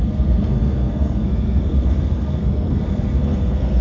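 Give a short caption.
Cabin noise inside an Embraer 190 airliner descending on approach: the steady roar of airflow and its turbofan engines.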